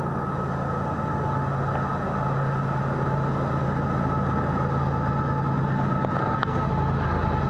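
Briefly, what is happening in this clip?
A GE ES44AC diesel locomotive approaching with a long freight train.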